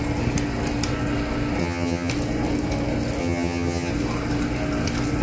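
Water at a rolling boil in a saucepan, faint bubbling with a few scattered small pops, over a steady low hum.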